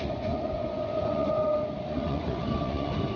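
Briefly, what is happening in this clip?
Passenger train running on the track, heard from an open doorway.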